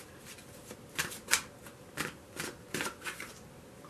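A deck of oracle cards being shuffled by hand, overhand style: an irregular series of short card clicks and slaps.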